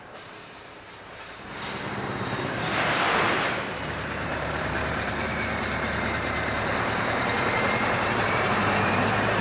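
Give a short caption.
Scania R560 V8 diesel truck with an open, straight-through exhaust, running and pulling as it manoeuvres, with a whistle over the engine that dips and rises in pitch and short air-brake hisses.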